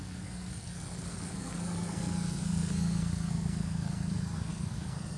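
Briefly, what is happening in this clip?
Steady low rumble of motor traffic.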